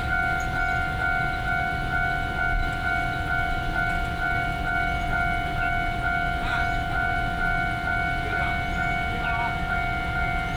Zhongzheng W. Rd., Dacun Township - Next to the railway crossing
Next to the railway crossing, sound of the birds, Traffic sound